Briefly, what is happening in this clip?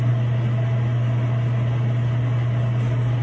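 Steady low mechanical hum with a light hiss, as from a running ventilation fan.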